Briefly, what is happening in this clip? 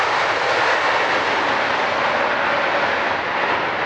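Boeing 777's twin jet engines on landing.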